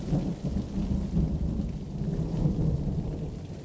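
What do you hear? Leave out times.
Steady rain hissing.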